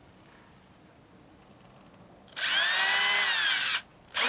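Cordless drill boring a small breaker part to its finished hole size, run in two bursts: a whine of about a second and a half that speeds up and then slows, then a shorter half-second burst.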